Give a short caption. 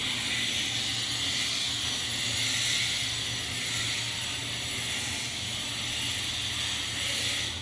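Steady hiss with a low hum underneath.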